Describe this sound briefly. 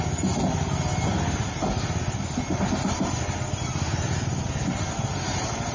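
Diesel engine of a loaded Mitsubishi sugarcane truck running steadily under load, with an even firing pulse.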